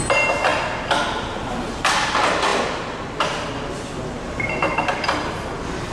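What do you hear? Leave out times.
Sheet-metal parts clanking and ringing as they are handled and slid across a folding machine's metal back table: a series of sharp knocks, several leaving a short metallic ping, mixed with a few scraping sweeps of metal on metal.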